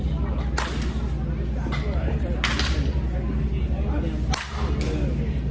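Softball bat striking softballs in a batting cage, three sharp hits about two seconds apart, one per swing, over a steady low hum.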